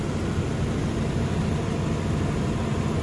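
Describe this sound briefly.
Perkins diesel generator set running steadily in its enclosure, giving an even low hum with no change in speed.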